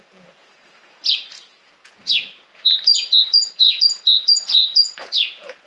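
Small songbirds chirping: several sharp chirps that sweep down in pitch, and from about three seconds in a quick run of repeated high two-note calls, about four a second.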